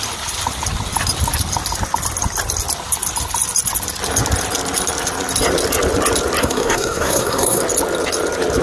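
Leashed cockapoo and husky trotting alongside, with dog panting and many small clicks and jingles from collar tags and paws. A low wind rumble sits on the microphone underneath, and a faint steady whine comes in about five and a half seconds in.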